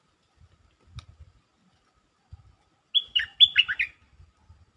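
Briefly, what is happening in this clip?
Stripe-throated bulbul calling.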